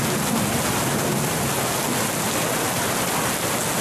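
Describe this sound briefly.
Steady rain falling, an even hiss of drops on surfaces.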